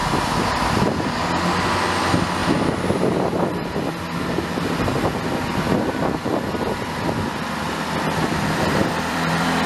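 Chiltern Railways diesel multiple unit moving past at low speed, its underfloor diesel engines running with a steady drone. A thin high whine rises about one and a half seconds in.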